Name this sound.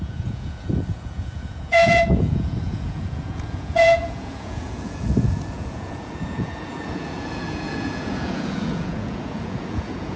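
train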